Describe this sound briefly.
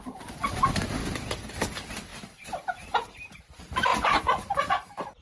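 Roosters crowing.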